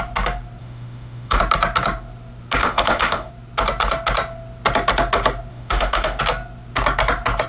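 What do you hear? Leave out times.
IBM Model M buckling-spring keyboard (part number 1391401, buckling spring over membrane) being typed on: loud, sharp clacks in fast runs broken by short pauses.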